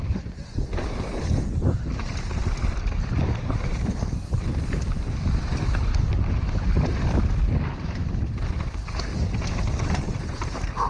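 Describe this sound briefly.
Mountain bike running fast down a rough gravel and dirt trail: a constant rumble of wind buffeting the GoPro's microphone, mixed with tyre crunch and frequent knocks and rattles from the bike over bumps.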